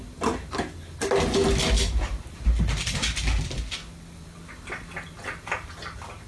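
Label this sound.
dog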